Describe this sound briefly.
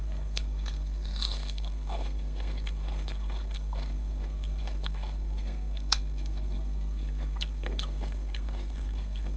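A person chewing mouthfuls of rice and egg omelet curry eaten by hand, with scattered sharp mouth clicks and smacks over a steady low hum.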